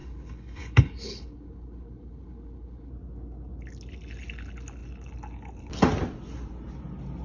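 Hot coffee poured from a glass coffee-maker carafe into a ceramic mug, a splashing stream lasting about a second and a half, about four seconds in. Two knocks stand out: a sharp one about a second in and a louder one about six seconds in.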